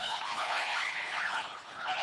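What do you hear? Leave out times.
A flock of flamingos calling continuously, a dense chorus of overlapping goose-like honks.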